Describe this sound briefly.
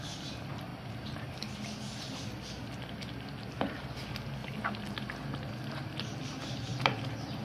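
Spaghetti being stirred through sauce in a nonstick pan with a plastic spatula-spoon: soft wet stirring with a few sharp clicks of the utensil against the pan.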